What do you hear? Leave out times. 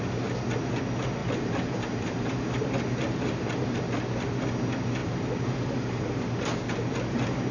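Steady machinery hum with a thin, constant high whine, over faint rhythmic ticking from a utensil stirring liquid ice cream mix in a plastic measuring pitcher.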